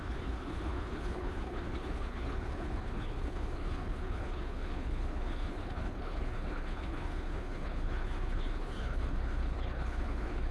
Pinghe St., Dadu Dist. 台中市 - Walk along the tracks
Walk along the tracks, Factory sound, Traffic sound, train runs through
18 March, ~13:00